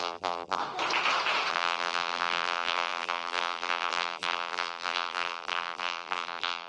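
Audience applauding: many hands clapping at once, starting suddenly and growing louder about a second in.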